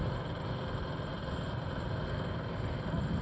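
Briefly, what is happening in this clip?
Engines of small youth dirt-track race cars running as several cars lap the track, a steady mechanical drone with small swells as cars pass.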